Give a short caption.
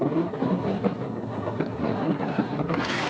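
Motorcycle riding at speed: wind buffeting the bike-mounted microphone over the steady sound of the engine and tyres on the road.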